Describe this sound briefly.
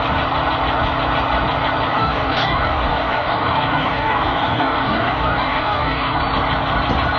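Model freight train running past on the layout track: a steady, even running noise of the cars and locomotives rolling along the rails.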